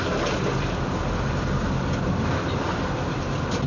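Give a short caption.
A fishing boat's engine idling with a steady low hum.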